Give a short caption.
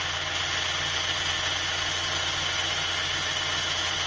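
Burr King belt grinder running steadily with its motor hum.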